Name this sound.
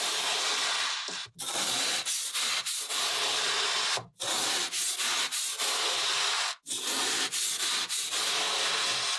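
kinetic sand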